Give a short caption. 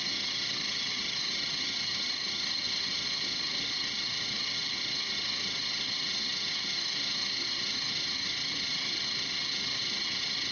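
Miele WMV960 washing machine running with a loud, steady high-pitched whine over a hiss, unchanging throughout; its owner takes the noise for a fault.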